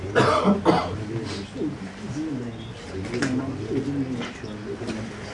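A person coughing twice in quick succession, a short noisy burst each, about half a second in, followed by quiet voices in the room.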